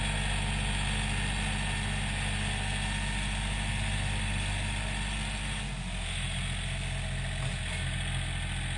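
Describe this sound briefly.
John Deere 770 compact tractor's three-cylinder diesel engine running steadily as the tractor drives across the yard.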